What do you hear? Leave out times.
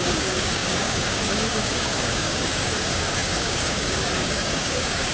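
Shiraito Falls, a wide curtain of many thin streams of water spilling over a rock face, giving a steady, even rush of falling water.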